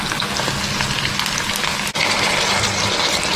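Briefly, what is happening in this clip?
Marinated chicken pieces sizzling in hot oil in a wok with sautéing onions.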